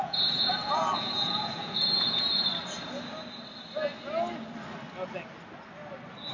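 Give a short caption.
Busy wrestling-tournament hall.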